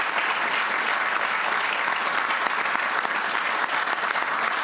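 Audience applauding: many hands clapping in a steady, dense patter that holds at an even level throughout.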